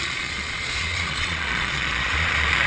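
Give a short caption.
Suzuki RM-Z250 dirt bike's single-cylinder four-stroke engine running, its pitch rising and falling with the throttle, heard muffled through a helmet-mounted camera's housing with wind rush and a few sharp knocks from bumps in the trail.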